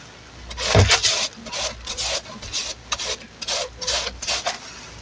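Paintbrush scrubbing diluted white glue into a pinned crocheted doily in short rubbing strokes, about two a second, to stiffen the thread. A single knock about half a second in.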